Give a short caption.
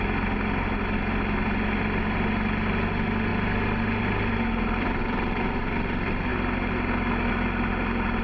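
Motor vehicle engine running at a steady cruising speed on the road.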